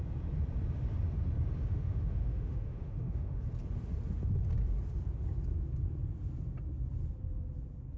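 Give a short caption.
Road and engine noise of a moving car heard from inside the cabin: a steady low rumble.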